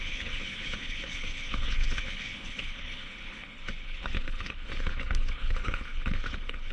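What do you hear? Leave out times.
Mountain bike descending a dirt and gravel singletrack, picked up by a helmet-mounted camera: steady tyre and trail noise with occasional sharp knocks and rattles from the bike over bumps.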